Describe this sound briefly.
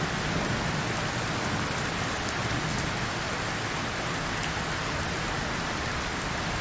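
Steady rain falling on tropical forest foliage, an even hiss with a few sharper drips.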